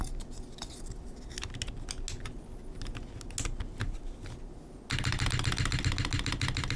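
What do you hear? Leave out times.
Typing on a KBDfans Taco75 mechanical keyboard: lubed and filmed Gateron Uhmknown switches in a top-mounted polycarbonate plate with no foam, under GMK Minimal keycaps.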